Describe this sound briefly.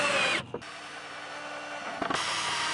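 Power drill driving screws into wood, its motor whining in short runs.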